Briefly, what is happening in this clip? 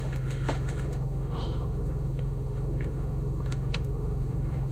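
A boat's motor idling with a steady low hum, with faint scattered clicks and light water sounds over it.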